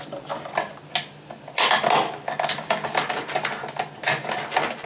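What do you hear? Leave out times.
Small metal screws being worked out of a switch-mode power supply's metal case with a screwdriver and set down, giving irregular metallic clicks and clinks of metal on metal.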